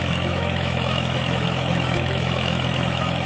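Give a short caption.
Remote-control toy excavator running.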